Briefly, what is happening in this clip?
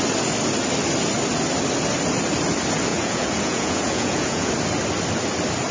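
Steady, loud rush of water cascading over boulders in a rocky stream at the foot of a waterfall.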